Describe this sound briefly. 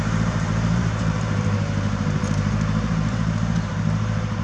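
Tractor engine running steadily under load as it pulls a plough and harrow through the soil.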